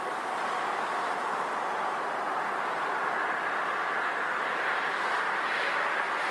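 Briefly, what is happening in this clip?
GE AC4400CW diesel locomotive, running as the rear remote unit of a long freight train as it pulls away, with the wheels rolling on the rails, mixed with steady highway traffic.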